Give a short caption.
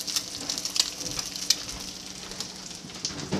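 Eggs frying in hot bacon grease in a pan: a steady sizzle with fine crackling pops.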